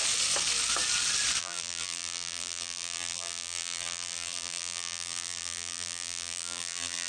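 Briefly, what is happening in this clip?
Frozen plant-based meat crumbles sizzling in hot olive oil in a stainless steel pot while a spatula stirs them, with irregular scrapes and taps of the spatula against the pot.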